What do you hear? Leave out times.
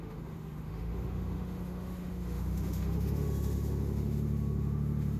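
4x4 truck engines working and revving as the trucks climb a steep, rocky hill trail one after another.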